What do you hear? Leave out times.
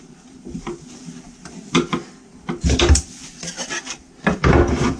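Hands fitting bolts and nuts through black mounting plates and brackets: irregular small clicks, clinks of metal hardware, and parts knocking and rubbing against each other and the bench.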